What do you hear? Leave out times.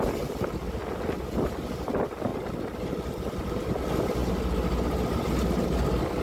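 Pilot boat's engine running steadily under way, with water rushing along the hull and wind buffeting the microphone. A few short, sharp slaps of water against the hull stand out.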